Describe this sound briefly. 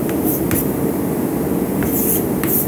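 Chalk writing on a chalkboard: short scratching strokes and light taps at irregular intervals, over a steady low room hum.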